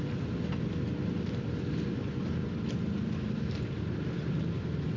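Side-by-side UTV engine running steadily, without revving.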